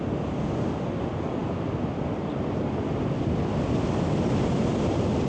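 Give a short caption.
Ocean surf breaking and washing up a sandy beach.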